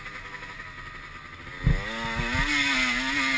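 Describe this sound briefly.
Dirt bike engine revving up and down through the gears on a rough trail, its pitch climbing and dropping again and again. Several sharp knocks and clatter come from the bike hitting bumps.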